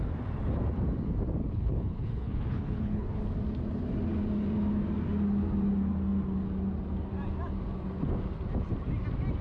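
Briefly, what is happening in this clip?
Wind buffeting a bike-mounted camera's microphone while riding on an asphalt road.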